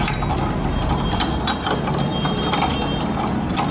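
A large, heavy metal padlock being forced shut: irregular metallic clicks and rattles from the shackle and key, over a steady low hum.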